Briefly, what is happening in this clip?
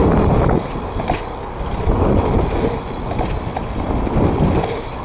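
Wind rushing over the microphone of a camera riding a BMX bike, with the rumble of knobby tyres on packed dirt and small knocks and rattles from the bike.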